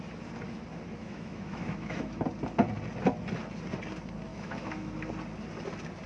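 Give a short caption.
JCB backhoe loader's diesel engine running steadily under load while the rear bucket digs into rocky soil.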